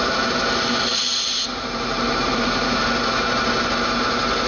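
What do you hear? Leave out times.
Bridgeport milling machine running an end mill through a slot in metal bar stock: a steady spindle hum over the hiss of the cut.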